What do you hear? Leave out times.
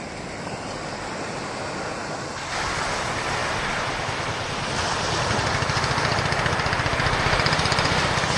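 Small waves breaking and washing up on a sandy shore, the rush of surf swelling and ebbing, with wind buffeting the microphone.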